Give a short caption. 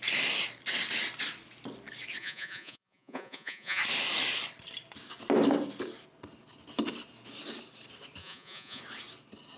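Hands working with a carved wooden tortoise cake mould and paper on a work mat: a string of short rubbing and rustling noises.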